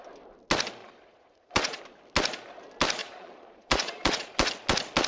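AR-15-style rifle firing 5.56 rounds, about ten sharp shots in all. The first few come about a second apart, then quicken to roughly three a second in the second half.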